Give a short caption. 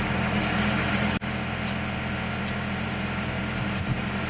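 Steady machine hum.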